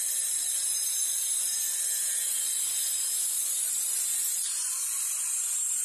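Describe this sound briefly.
Angle grinder fitted with a diamond cutting disc cutting a shaped cut through a steel pipe: a continuous high whine over a harsh grinding hiss.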